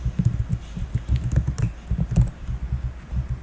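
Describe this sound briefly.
Typing on a computer keyboard: an irregular run of key presses with short pauses between bursts.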